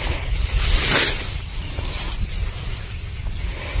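Low, uneven rumble of wind on the microphone, with a brief rustle of corn leaves about a second in.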